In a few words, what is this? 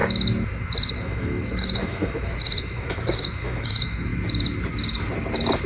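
cricket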